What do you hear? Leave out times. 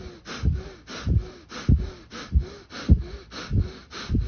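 Rapid, forceful breathing through the nose.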